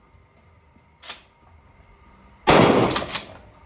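A single shotgun shot about two and a half seconds in, sudden and loud, with a short ringing decay.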